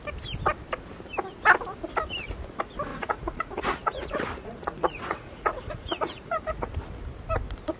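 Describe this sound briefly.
A flock of free-ranging hens and roosters clucking, many short calls one after another.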